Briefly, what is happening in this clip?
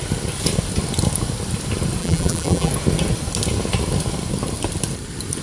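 Small wood fire crackling in a metal camp stove, with scattered sharp pops over a low, steady rumble.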